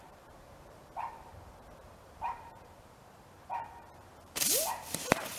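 A dog barks four times, about a second and a quarter apart. About four and a half seconds in, a ground bloom spinner firework ignites and spins, hissing loudly, with a sharp pop near the end.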